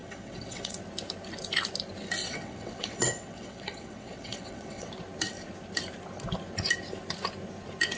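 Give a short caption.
Knife and fork cutting braised pork on a plate, giving scattered sharp clicks and scrapes of metal on the plate, with chewing between.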